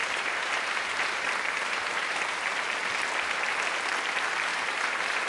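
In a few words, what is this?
audience applause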